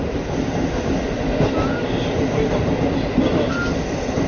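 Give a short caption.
Diesel railcar running along jointed single track, heard from the cab: a steady rumble of engine and wheels with faint rail-joint clicks and short high wheel squeals here and there.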